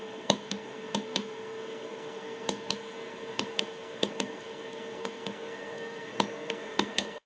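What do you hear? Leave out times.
Small tactile pushbuttons on a Freetronics LCD keypad shield clicking as they are pressed and released, about twenty clicks at an uneven pace, over a steady faint hum.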